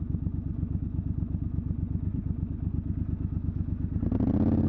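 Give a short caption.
Triumph Scrambler 1200 XC's 1200 cc parallel-twin engine running at low revs in city traffic.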